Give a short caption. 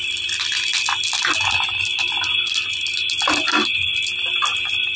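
Pita bread frying in oil on a hot iron tawa: a steady sizzle with scattered crackles.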